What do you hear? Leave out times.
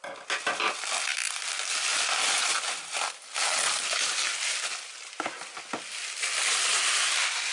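Bubble wrap being cut with scissors and pulled off a cardboard box: a run of plastic crinkling and rustling with small crackles and snips.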